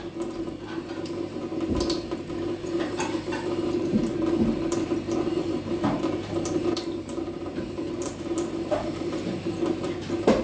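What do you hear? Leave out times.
A thin stream from a kitchen tap running into a stainless steel sink, with scattered small splashes and clicks as a cat laps at the stream.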